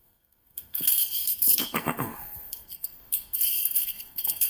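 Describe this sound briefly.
Pistol magazine spring and small magazine parts being fitted and pushed into the magazine body, making several short bursts of light metallic clicks and rattles.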